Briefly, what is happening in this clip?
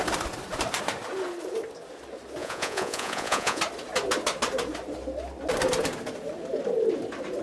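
Domestic roller pigeons cooing continuously in a small loft, several birds calling over one another.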